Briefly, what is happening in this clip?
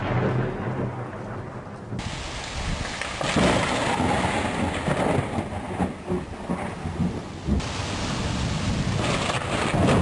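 Thunder rumbling and cracking with steady rain. The sound changes abruptly several times, jumping from one storm recording to the next.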